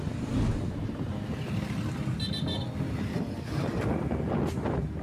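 Steady road-traffic rumble of passing engines, with a vehicle horn giving a quick run of short beeps about halfway through.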